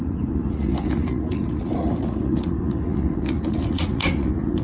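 Small metallic clicks and clinks of stainless wire-mesh bug screens and their wire springs being fitted over an RV furnace vent, with two sharp clicks near the end, over a steady low background noise.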